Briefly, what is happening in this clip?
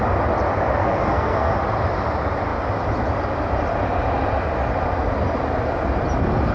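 Airbus Voyager KC3 (A330 tanker) climbing out after take-off on its two Rolls-Royce Trent 700 turbofans.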